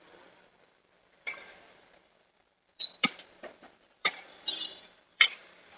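A handful of sharp metal clinks and knocks from stainless-steel spoons against steel serving bowls, irregularly spaced. The loudest come about one and a half seconds in and nearly five and a half seconds in.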